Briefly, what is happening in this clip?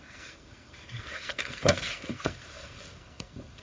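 Sheets of patterned scrapbook paper being handled and turned over: a few light taps and rustles.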